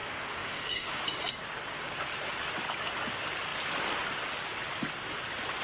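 Steady rushing of water, with a couple of faint clicks about a second in.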